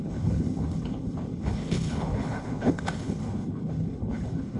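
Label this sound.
handling noise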